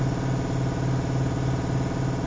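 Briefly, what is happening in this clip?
Steady low machine hum, an even drone with a strong low tone and overtones, from the motor equipment of an airbrushing spray booth.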